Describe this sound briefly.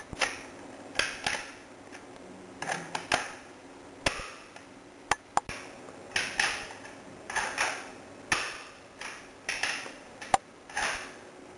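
Winchester 1892 lever-action rifle's action being worked by hand.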